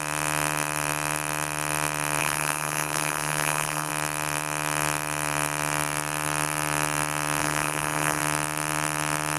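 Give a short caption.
DC Wildcat 5cc model diesel engine (1949) running steadily on a test bench with its propeller, turning only about 4600 rpm.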